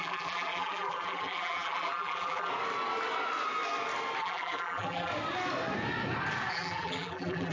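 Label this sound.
buzzer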